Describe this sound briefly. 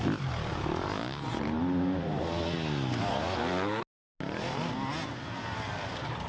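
Motocross dirt bike engines revving hard, their pitch rising and falling again and again as the riders work the throttle through the gears, with more than one bike heard at once.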